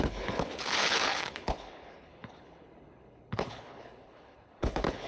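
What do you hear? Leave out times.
Aerial fireworks display: a steady run of sharp bangs from bursting shells.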